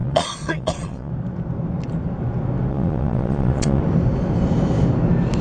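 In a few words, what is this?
cough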